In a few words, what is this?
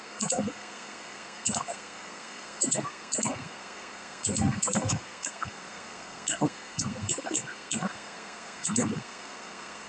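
computer mouse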